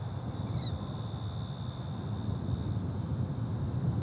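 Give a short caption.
Steady chorus of night insects, crickets, in a continuous high-pitched trill over a low background rumble.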